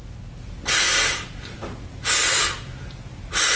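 A man breathing hard: three short, forceful breaths about a second and a half apart while he holds a stick pressed overhead under muscular tension.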